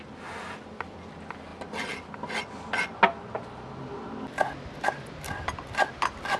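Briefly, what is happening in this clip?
Kitchen knife chopping fresh herbs on a wooden board.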